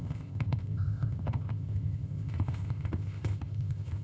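Foil-lined bag of flake pipe tobacco crinkling in short, scattered crackles as a hand digs into it, over a steady low hum of an idling vehicle engine.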